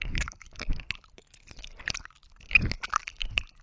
Sound effects > Other
ASMR licking
Ear licking asmr
asmr, Ear, licking